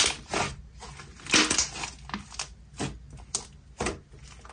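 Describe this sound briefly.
Thick yellow jelly slime with snow mixed in being squished, stretched and pressed by hand, giving a run of irregular sticky crackles and small pops.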